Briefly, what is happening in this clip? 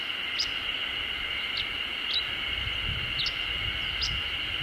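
Chestnut-eared bunting singing: short, sharp high chirps scattered through, some in quick little clusters. They sit over a steady high-pitched drone.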